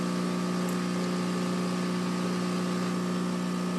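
Hot air rework station blowing, a steady hum with a low tone and a hiss of moving air, as solder under a surface-mount crystal is reflowed.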